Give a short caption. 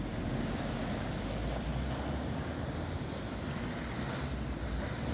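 Sea surf breaking and washing against concrete breakwater blocks, with wind buffeting the microphone in a steady low rumble.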